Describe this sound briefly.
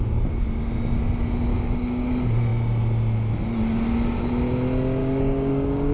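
Yamaha Tracer 9 GT's three-cylinder engine pulling along the open road, its note climbing under acceleration and stepping with gear changes, with wind rushing over the microphone.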